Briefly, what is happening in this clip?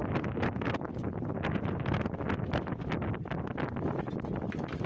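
Wind buffeting the microphone, over an irregular clatter of knocks and slaps as live tilapia are tipped from one plastic crate into another and flap against the plastic.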